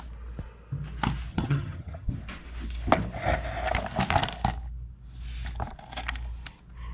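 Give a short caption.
Hands fitting a scooter taillight and its metal mounting plate: irregular scrapes, clicks and rustling.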